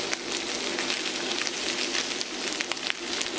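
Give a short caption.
Dry-aged Aberdeen Angus ribeye steak searing in hot fat in an enamelled cast-iron skillet: a steady sizzle with frequent small crackling pops.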